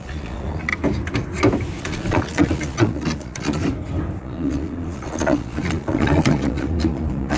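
Irregular light clicks and knocks of a plastic diesel fuel filter housing and its fuel-line fittings being handled and fitted into place in an engine bay.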